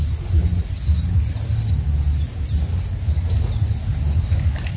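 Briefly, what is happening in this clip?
Outdoor ambience: a steady, uneven low rumble of wind on the microphone, with continuous high chirping in the background.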